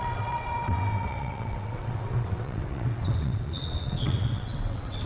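Basketball game play on a hardwood court: a basketball bouncing a few times at uneven intervals, and from about halfway in, rubber-soled sneakers squeaking sharply on the floor.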